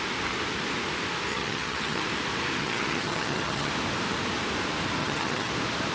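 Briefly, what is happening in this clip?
Tiu Kelep waterfall: a loud, steady rush of falling water.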